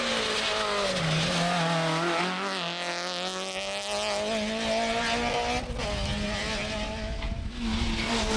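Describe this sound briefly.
Rally cars at full throttle on a tarmac stage, one after another, engines revving high and dropping as they shift and brake for the bends.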